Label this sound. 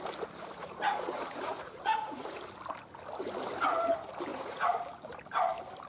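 dog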